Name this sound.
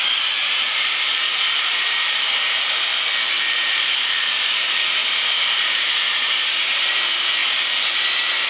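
sheep shears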